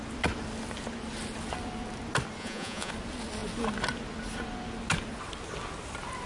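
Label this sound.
insect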